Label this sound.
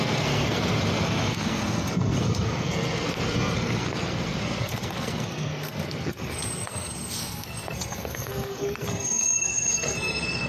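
garbage truck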